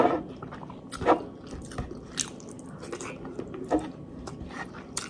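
A person chewing a mouthful of rice and stewed fish, with a short burst of noise at the start and wet mouth clicks scattered about once a second.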